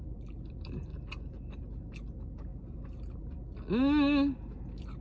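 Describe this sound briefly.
A person chewing a breaded fried chicken tender close to the microphone, with many small wet mouth clicks.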